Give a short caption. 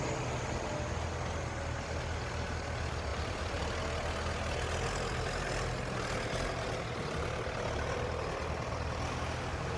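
Diesel tractor engines running as a procession of tractors, among them a Claas Axion, a John Deere and a Valmet 655, drives past one after another. A deep, steady engine sound swells as each tractor comes closest.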